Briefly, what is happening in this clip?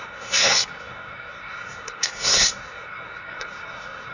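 Paper being torn into strips by hand.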